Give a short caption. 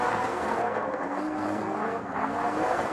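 Nissan Silvia drift car's engine revving hard, its pitch climbing and dropping again and again as the throttle is worked through the drift, with tyres squealing; heard from inside the cabin.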